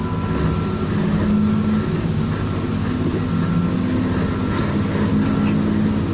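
A steady low machine hum, with a couple of faint, thin high tones over it.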